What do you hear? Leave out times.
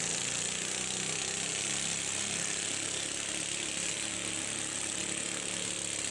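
Small garden tractor engine running steadily under load while pulling a weight-transfer sled.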